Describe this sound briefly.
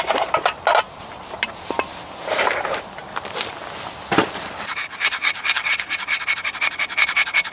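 A knife blade scraping a stick of fatwood on a flat stone into fine shavings.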